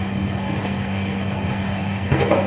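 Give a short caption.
Steel kitchen utensils clinking.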